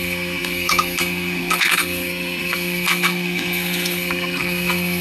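Scattered light clicks and taps of hard 3D-printed plastic robot-neck parts and a bolt being handled and fitted together, with a quick cluster of them about two seconds in. A steady low hum runs underneath.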